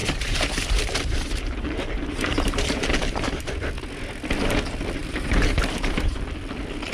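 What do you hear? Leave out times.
Mountain bike rattling over rock and rough ground: a dense, irregular clatter of knocks and clicks from the tyres, chain and frame, over a steady low rumble.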